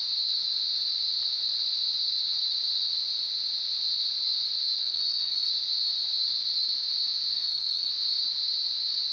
魚池鄉五城村, Taiwan - Cicada and stream sounds
Cicada and stream sounds
Zoom H2n Spatial audio
Yuchi Township, 華龍巷43號, 14 July 2016